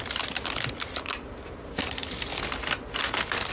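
A pen writing by hand on a photo print: a quick, irregular run of small clicks and scratchy strokes, with short pauses in between.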